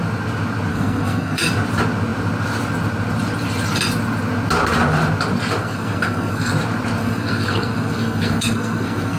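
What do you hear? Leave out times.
Kitchen dishes and utensils clinking and knocking: scattered sharp knocks.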